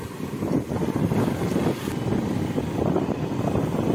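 Wind buffeting the microphone on a moving motorcycle, with the engine running underneath.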